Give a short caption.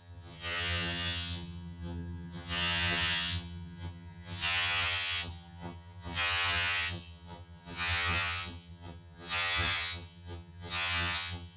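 Steam locomotive pulling away with a passenger train.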